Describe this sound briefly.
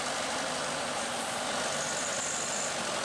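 Heavy diesel vehicles, a bus or truck, running steadily on a road over a constant rushing noise, with a few brief high hisses.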